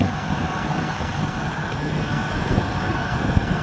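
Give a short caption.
Steady rush of wind over a bike-mounted action camera's microphone, mixed with tyre noise from a road bike riding on asphalt at about 25 mph.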